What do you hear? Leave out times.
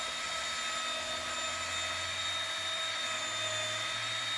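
Flex 14-2 rotary polisher running steadily on car paint: a constant motor whine, with a low hum underneath that drifts up and down in pitch as the pad works the surface.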